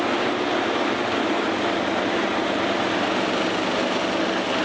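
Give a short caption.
ZIL-131 army truck's V8 petrol engine running, the revs rising and falling unevenly several times.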